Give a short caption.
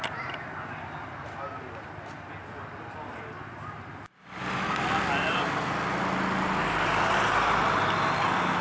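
Street traffic with indistinct voices: a steady wash of road noise.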